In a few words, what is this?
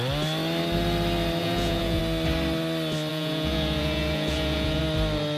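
chainsaw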